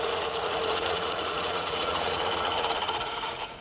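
A hand-held turning chisel cutting a wood blank spinning on a wood lathe: a steady scraping hiss of the cut over the hum of the running lathe, while the blank is turned down to a round cylinder. The cutting eases off just before the end.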